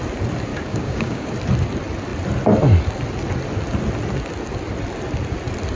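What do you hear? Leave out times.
Steady crackle of a wood fire burning in a small portable camp stove.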